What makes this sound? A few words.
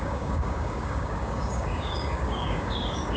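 bird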